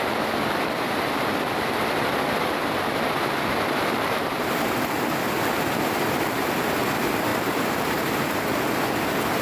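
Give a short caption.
Heavy rain pouring down in a steady, dense hiss, with water dripping and streaming off the wet wooden poles of a hut.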